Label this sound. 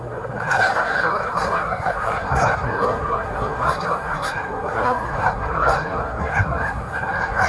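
geese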